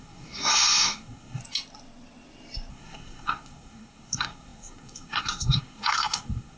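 Computer keyboard keys and mouse buttons clicking in scattered single presses, with a quick run of clicks near the end and a short scuffing noise about half a second in.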